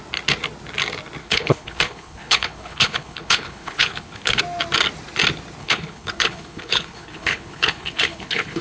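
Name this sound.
screwdriver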